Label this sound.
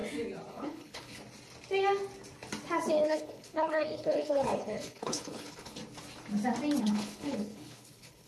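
laughter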